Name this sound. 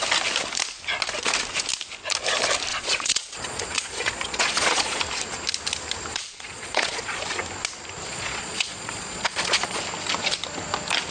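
crackling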